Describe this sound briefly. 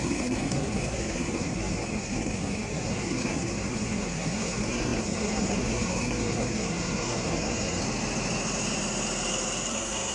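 Class 43 HST power car's Paxman VP185 diesel engine running loud at close range.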